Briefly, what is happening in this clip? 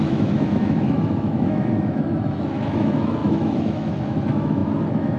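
Eerie dramatic soundtrack: sustained low droning tones under a high, wavering whine that slides up and down again and again.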